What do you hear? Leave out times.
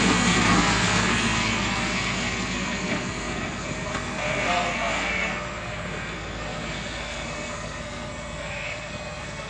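John Deere 9530 4WD tractor's 13.5-litre six-cylinder turbo diesel running with a steady low rumble.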